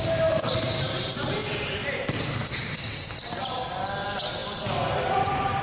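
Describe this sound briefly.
Basketball game in a large gym: the ball bouncing on a wooden court, with indistinct voices of players calling out, all echoing in the hall.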